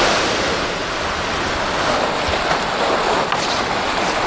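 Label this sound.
ocean waves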